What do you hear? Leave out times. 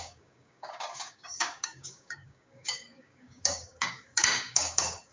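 Metal spoon scraping and clanking against the side of an aluminium cooking pot while mixing a pot of rice biryani.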